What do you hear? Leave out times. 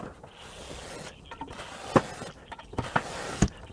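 A styrofoam box knocked down onto a workbench and shifted about, with light clicks as a metal square is set against it.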